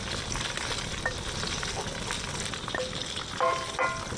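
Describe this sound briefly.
Large kitchen knife cutting goat's-milk cheese on a wooden board.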